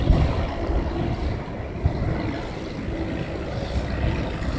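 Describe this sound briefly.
Low, steady rumble of passing river traffic, with wind gusting on the microphone.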